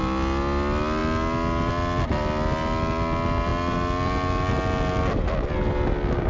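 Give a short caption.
Sport motorcycle engine heard from onboard at race pace. The pitch climbs under hard acceleration.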